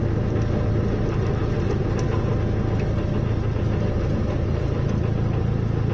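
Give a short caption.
Snowplough vehicle's engine running at a steady speed: a constant low drone with no change in pitch.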